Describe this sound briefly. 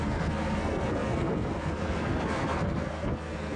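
Honda GL1500 Gold Wing's flat-six engine running steadily while the motorcycle is ridden, with wind noise on the microphone.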